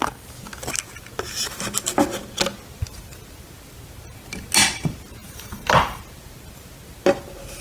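Hands handling a cardboard-backed plastic blister pack: scattered rustles and taps, with two sharp clicks about halfway through, the first the loudest.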